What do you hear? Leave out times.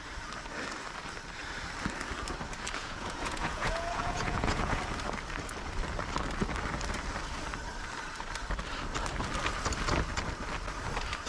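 Mountain bike riding down a dirt trail: a steady rush of tyre and air noise with many small clicks and rattles from the bike over rough ground.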